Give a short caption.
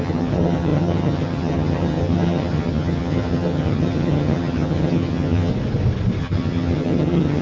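Steady heavy rain beating on a window pane, with low rumbles of thunder swelling up several times.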